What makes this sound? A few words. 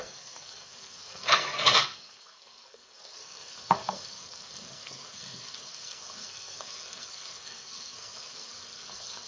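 water tap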